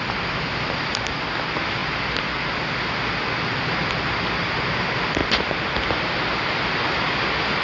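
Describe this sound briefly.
Steady rushing hiss of an approaching night thunderstorm, with a few short sharp ticks.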